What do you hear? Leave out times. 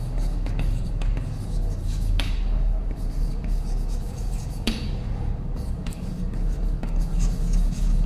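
Chalk writing on a chalkboard: faint scratching strokes.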